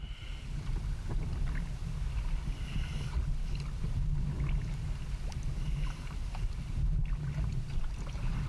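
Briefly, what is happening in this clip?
Sea kayak paddling.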